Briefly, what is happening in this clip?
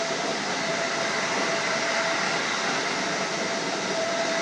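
JR Hokkaido 711 series electric multiple unit running at steady speed, heard from inside the driver's cab: a continuous rumble of wheels and running gear with a constant whine over it.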